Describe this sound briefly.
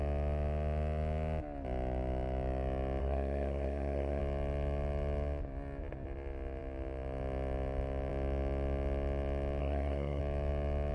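Zontes U125's single-cylinder 125 cc engine through an aftermarket Black Widow exhaust, accelerating with its pitch climbing steadily.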